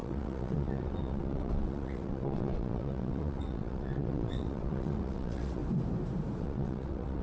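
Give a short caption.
Inside a moving electric multiple-unit commuter train, the Taiwan Railways EMU700 local set EMU729+EMU730, running at speed between stations. A steady rumble of wheels on rail with running noise, and occasional light clicks.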